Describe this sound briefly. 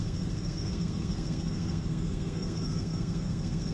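Helicopter in flight heard from inside the cabin: a steady, loud drone of rotor and engine with a thin high whine over it.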